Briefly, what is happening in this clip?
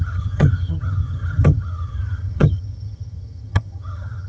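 Machete chopping into a forked wooden branch resting on a wooden block.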